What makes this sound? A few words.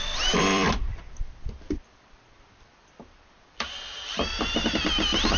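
cordless drill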